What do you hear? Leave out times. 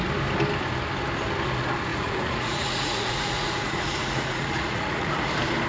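Steady low engine rumble of yard vehicles.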